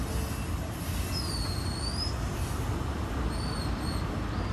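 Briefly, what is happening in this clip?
NJ Transit multilevel coaches passing on the track, wheels rumbling and clacking along the rails, with several short high-pitched wheel squeals.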